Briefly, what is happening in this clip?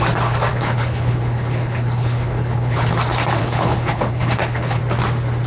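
A chihuahua inside a zipped fabric dog stroller panting and scratching and pawing at the fabric and zippers, trying to get out.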